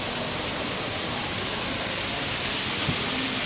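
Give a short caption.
Food sizzling on a hot teppanyaki griddle, a steady hiss with steam rising off the steel plate.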